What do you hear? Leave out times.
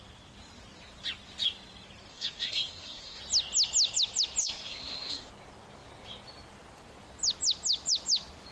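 Small songbirds calling.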